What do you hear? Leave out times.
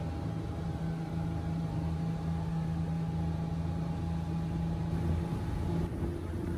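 Fishing boat's engine running under way, a loud steady drone whose note shifts a few times.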